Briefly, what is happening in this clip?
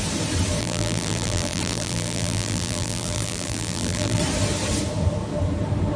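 DeVilbiss gravity-feed spray gun hissing as it sprays clear coat.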